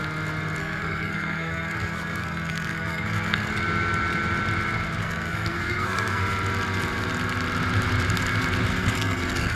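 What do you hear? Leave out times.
2006 Arctic Cat Sabercat 700 snowmobile's two-stroke twin engine running under way, its pitch rising and falling with the throttle.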